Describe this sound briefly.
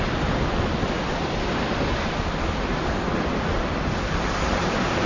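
Small surf breaking and washing up a sandy beach.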